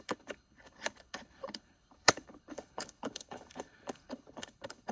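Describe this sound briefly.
Screwdriver turning out small Torx screws from a Kärcher pressure washer's plastic casing.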